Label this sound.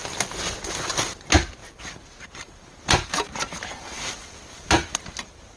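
leaf litter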